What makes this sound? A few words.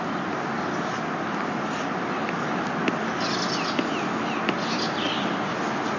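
outdoor ambience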